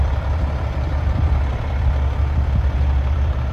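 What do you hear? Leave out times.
Peterbilt semi-truck's diesel engine running steadily as the rig, pulling a lowboy trailer, moves slowly at low speed, a constant deep rumble.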